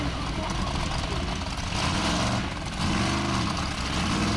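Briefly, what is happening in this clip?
Formula offroad buggy's engine revving in repeated surges under load as it climbs a steep dirt slope, pitch rising and falling with each burst of throttle.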